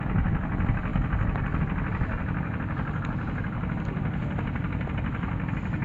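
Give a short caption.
A boat engine running steadily: a continuous low rumble with a fast, even pulse.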